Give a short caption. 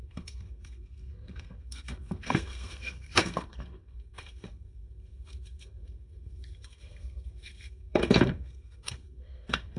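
Irregular plastic clicks, snaps and knocks as a power-tool battery pack is pulled apart by hand and its 18650 lithium-ion cells are pried out of the plastic cell holder.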